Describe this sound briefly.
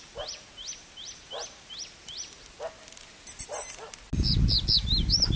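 Male crested bunting calling.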